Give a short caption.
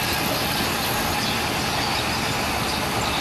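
Steady traffic noise of heavy log-laden trucks running and idling in a queue, a blend of diesel engine rumble and road noise with no single event standing out.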